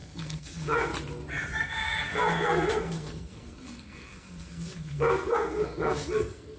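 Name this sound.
rooster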